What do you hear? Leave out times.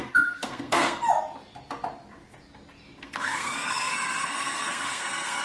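Electric food processor puréeing onion and water. A few sharp plastic clicks and knocks come first.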